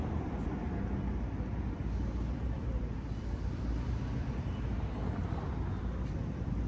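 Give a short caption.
City street traffic: cars and buses running and passing in a steady low rumble.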